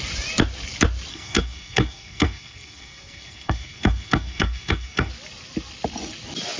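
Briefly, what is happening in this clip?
Food sizzling as it fries in hot oil, in several short stretches that cut in and out. Later comes a run of about a dozen sharp, separate knocks.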